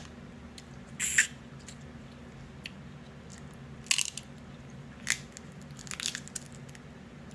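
Crab leg shells being cracked and snapped apart by hand, close to the microphone: five or so sharp cracks, the loudest about one and a half seconds in.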